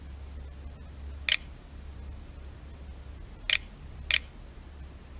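Computer mouse clicking three times, the first alone and the last two about half a second apart, over a low steady hum.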